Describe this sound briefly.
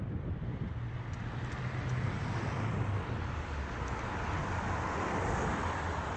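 Wind rushing and buffeting over an action camera's microphone as a mountain bike rolls along asphalt, with a steady low rumble of tyre and road noise.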